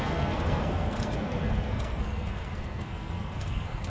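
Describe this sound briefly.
Highway roadside traffic: a steady low engine rumble.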